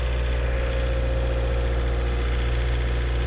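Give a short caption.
Hitachi tracked excavator's diesel engine running steadily at close range. A low drone carries a steady higher hum.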